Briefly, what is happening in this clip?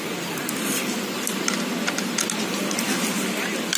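Scattered light metallic clicks and clacks as an INSAS rifle's moving parts are slid and handled by hand in the opened receiver, over a steady background noise.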